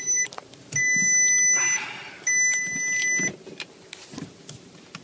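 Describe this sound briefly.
2011 Volkswagen Tiguan instrument-cluster warning chimes.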